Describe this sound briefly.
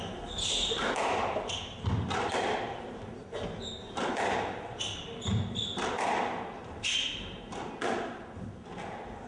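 Squash rally.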